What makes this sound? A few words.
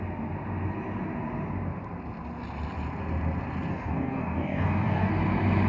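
wheel loader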